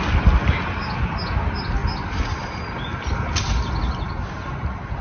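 A small bird gives a quick run of four short high chirps about a second in, then a few fainter notes, over a low steady rumble, with light water sloshing and a sharp click from hands working in shallow water.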